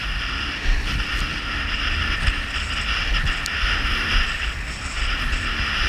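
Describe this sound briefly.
Outboard engine of a Gemini GRX420 rescue RIB running steadily under way, with wind buffeting the microphone and the hull thumping on the chop.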